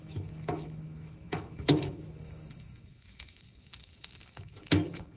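Metal spoon stirring baked beans in a stainless steel bowl, clinking against the bowl several times with short ringing, the loudest strikes about two seconds in and about five seconds in.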